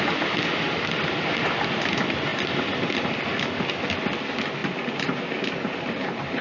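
H0-scale model freight train rolling past on its track: a steady rolling rush of small wheels with quick irregular clicks, a few a second, from the rail joints. It slowly fades as the last wagons go by.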